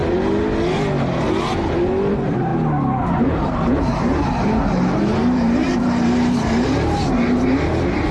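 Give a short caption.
Fox-body Ford Mustang V8 heard from inside the cabin while drifting. The engine revs rise and fall again and again as the throttle is worked, with tyres squealing under it.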